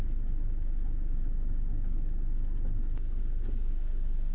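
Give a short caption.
Steady low rumble of a car idling, heard from inside the cabin.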